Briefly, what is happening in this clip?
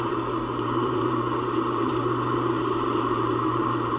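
Steady engine and road noise of a car driving, heard inside the cabin.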